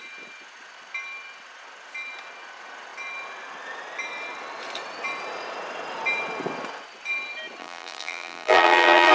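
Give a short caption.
Freight diesel locomotive approaching on street track.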